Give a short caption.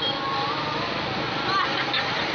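Steady road noise heard from a moving vehicle, with a few faint tones and short chirps.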